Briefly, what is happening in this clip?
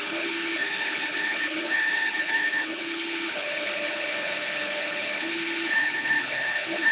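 CNC wood router carving: a steady high hiss of the spindle cutting wood.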